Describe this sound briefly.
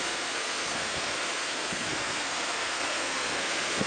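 Hurricane wind and heavy rain.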